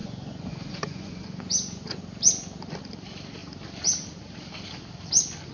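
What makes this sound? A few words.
bird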